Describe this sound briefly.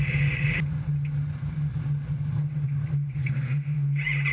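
Brisca F1 stock car's V8 engine running at steady revs close to an on-board microphone, with a constant low drone.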